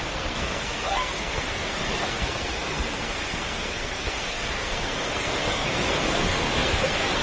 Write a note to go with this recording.
looking to the sea and beach....